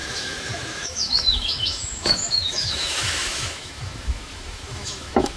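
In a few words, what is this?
cleaver chopping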